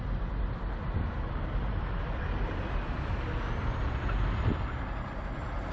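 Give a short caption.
Semi truck diesel engine idling: a steady low rumble.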